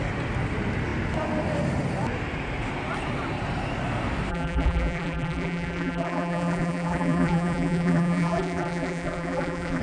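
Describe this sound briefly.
Street ambience: steady traffic and vehicle noise with indistinct voices of a crowd of bystanders.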